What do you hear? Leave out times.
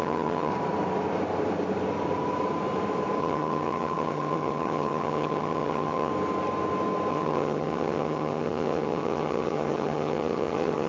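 Cabin noise of a Saab 340B turboprop airliner on landing approach: its two General Electric CT7 turboprops drone steadily with a low hum and a high whine that wavers slightly in pitch.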